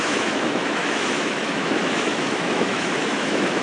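Steady rush of water and splashing around an outrigger canoe being paddled at speed, with wind on the microphone.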